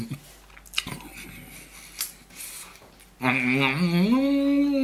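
Chewing and crunching on fried chicken, with small clicks for about three seconds. Then a loud, drawn-out voice-like tone comes in, rises in pitch and holds steady.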